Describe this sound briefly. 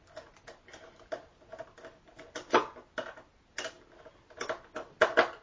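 Phillips screwdriver driving a screw into the stand mount on the back of an LCD monitor.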